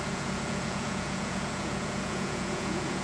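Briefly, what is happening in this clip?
Steady low drone of running machinery, even in level and pitch.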